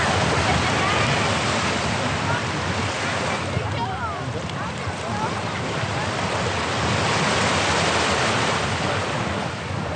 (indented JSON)
{
  "title": "Neringos sav., Lithuania - The beach",
  "date": "2016-07-25 17:36:00",
  "description": "Recordist: Saso Puckovski\nDescription: Sunny day at the beach. Waves, children playing, wind. Recorded with ZOOM H2N Handy Recorder.",
  "latitude": "55.31",
  "longitude": "20.98",
  "altitude": "7",
  "timezone": "Europe/Vilnius"
}